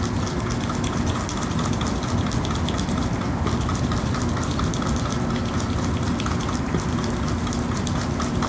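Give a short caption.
Virginia opossum chewing and licking an ice cream drumstick, a steady run of small wet clicks and smacks.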